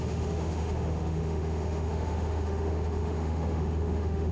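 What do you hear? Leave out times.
Cessna 150's four-cylinder Continental O-200 engine and propeller going to full takeoff power, heard from inside the cabin.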